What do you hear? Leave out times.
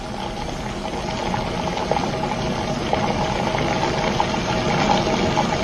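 Water boiling, a faint bubbling with scattered small pops that grows slowly louder.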